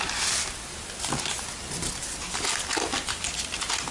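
Paper rustling and crinkling as a hand presses glued wallpaper flat inside a paper box, in several short, soft bursts.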